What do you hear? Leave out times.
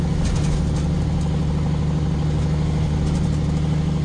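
Vehicle engine running steadily on the move.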